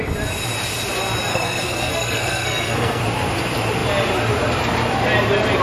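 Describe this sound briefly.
A steady low hum with thin, high, squealing tones held over it, and indistinct voices in the background.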